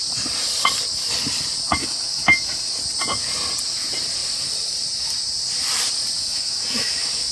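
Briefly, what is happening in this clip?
Steady high-pitched chorus of crickets.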